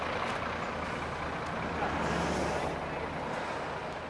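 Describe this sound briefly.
Large vehicle engine, a bus at the roadside stop, running steadily.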